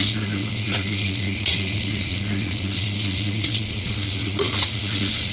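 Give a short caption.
Spatula working thick chocolate cake batter in a metal cake pan, giving a soft wet scraping and squishing, with a few light clicks and knocks.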